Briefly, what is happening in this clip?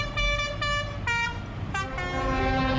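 Truck air horns sounding from the passing convoy, several pitches held together as a chord.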